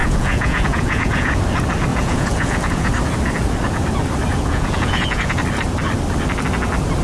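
A flock of ducks calling on open water: several bursts of rapid quacking chatter, with a short rising call about halfway through, over a steady low rumble of wind.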